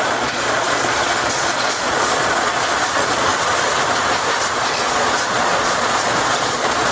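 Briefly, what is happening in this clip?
Hailstorm.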